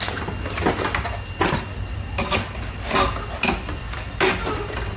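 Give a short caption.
Irregular clicks and clacks of plastic and metal parts as a hand-held seed planter is taken apart with a screwdriver.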